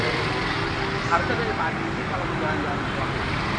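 Steady street-traffic rumble heard from a motorcycle moving slowly in congested traffic among minibuses, cars and motorbikes, with faint voices underneath.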